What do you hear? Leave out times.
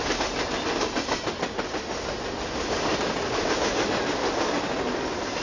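Freight train of hopper cars rolling past at speed: a steady rumble of steel wheels on rail, with the clickety-clack of wheel sets over rail joints, swelling and easing slightly as the cars go by.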